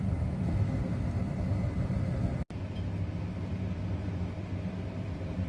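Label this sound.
rumble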